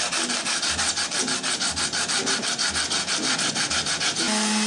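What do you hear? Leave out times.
Hand sanding of an acrylic tank with a sanding block.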